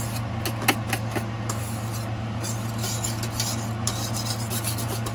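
Wire whisk beating a liquid egg mixture in a stainless steel bowl, the wires scraping and clicking irregularly against the metal. A steady low hum runs underneath.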